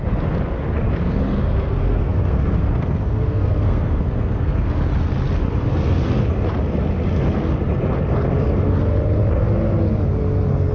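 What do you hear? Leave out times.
Side-by-side off-road vehicle's engine heard from on board, its pitch rising and falling as the throttle is worked over the dunes. A few brief gusts of wind hit the microphone.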